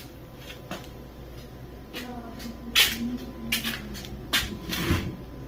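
A few faint, sharp taps and clicks over quiet room tone, the loudest about two and a half seconds in.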